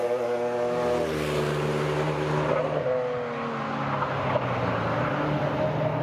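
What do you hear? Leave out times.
Sports cars driving past one after another at speed, engine notes rising and falling as they accelerate and change gear, one car fading out as the next comes in.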